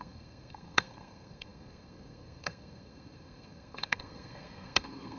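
Marker tip tapping against a board while a letter is written over: a handful of short, sharp clicks at irregular intervals.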